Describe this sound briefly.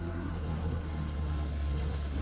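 Holder compact tractor's diesel engine running steadily.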